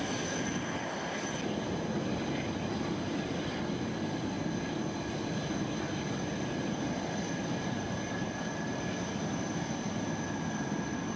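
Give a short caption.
Airbus A330-223's Pratt & Whitney PW4000 turbofan engines running at taxi power.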